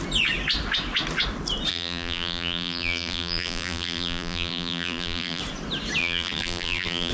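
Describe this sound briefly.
Several birds calling and chirping at once, with many short chirps and whistles over a steady outdoor background hiss.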